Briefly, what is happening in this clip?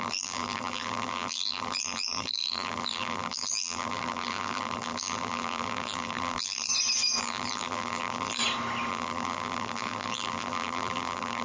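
Canary bathing in its water bowl: short, irregular bursts of high chirps and splashing, over a steady electrical hum.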